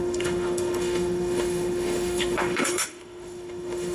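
A metal fork clinking and scraping against a ceramic dinner plate: a few light clinks, then a quick run of them just before the sound cuts off suddenly about three seconds in. A steady hum runs underneath.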